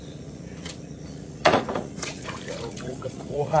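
Light splashing and trickling of water around a fishing line at the side of a small boat, with a few sharp clicks or knocks. There are brief bits of voice.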